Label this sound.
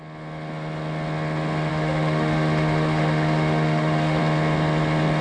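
outboard motor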